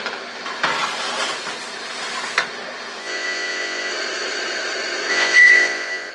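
A few knocks and clicks, then a steady hum while a combination microwave oven is set for baking at 180°C. About two-thirds of the way in, its control panel gives one short, loud beep as the start button is pressed, and the hum fades after it.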